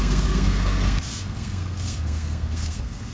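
A steady low engine-like hum that cuts off abruptly just over half a second in. A quieter stretch follows, with a few short, soft swishes.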